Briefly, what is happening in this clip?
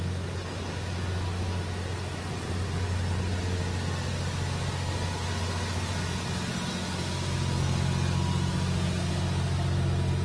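Steady low engine hum of the JR West 87 series Twilight Express Mizukaze, a diesel-electric hybrid train, idling while it stands at the platform.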